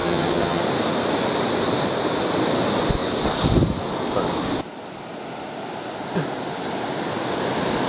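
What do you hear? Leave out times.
Steady rush of river water pouring over rocks in a riffle below the spillway.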